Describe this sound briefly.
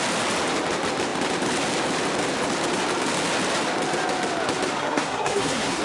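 Strings of firecrackers hung on wires over a crowd going off in a dense, unbroken rapid-fire crackle of bangs, loud throughout with no let-up.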